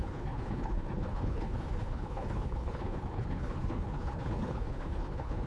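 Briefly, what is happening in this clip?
Model Bulleid Pacific steam locomotive running along the track with a steady rattling rumble.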